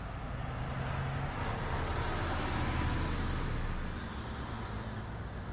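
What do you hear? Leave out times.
City bus coming up the road and driving past close by.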